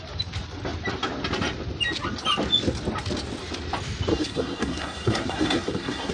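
Loaded camel-drawn cart rolling along a dirt track: irregular rattling and knocking from the metal frame and chain, with one sharp knock about four and a half seconds in.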